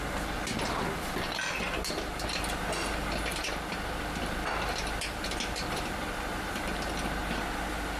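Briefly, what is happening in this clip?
Scattered small clicks and scrapes of a screwdriver doing up the screws on a ship light's glass cover, over a steady low mechanical hum.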